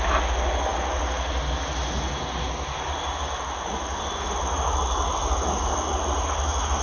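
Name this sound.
engine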